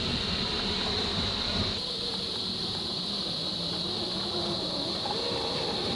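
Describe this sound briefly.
Small 35T brushed electric motor and gears of a 1/10-scale RC rock crawler whining as it crawls over rocks, the pitch wavering with the throttle. A steady high-pitched insect chorus runs underneath.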